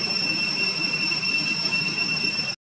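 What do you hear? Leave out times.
Steady, high-pitched insect drone, a constant whine on a few fixed pitches over a low hiss.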